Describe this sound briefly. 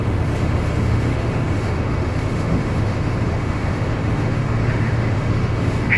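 Steady low hum of street traffic and engines.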